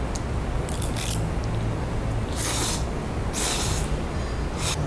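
Steady low room hum with a few short scraping sounds, about a second apart, in the second half.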